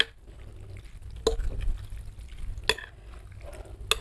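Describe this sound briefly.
Spoon and fork clicking and knocking against a ceramic noodle bowl.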